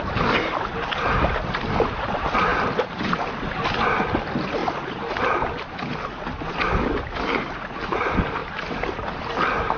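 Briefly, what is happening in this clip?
Racing canoe paddle strokes: a steady rhythm of splashes as the blade catches and leaves the water, over the rush of water along the hull.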